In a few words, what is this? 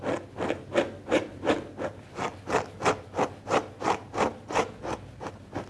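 brush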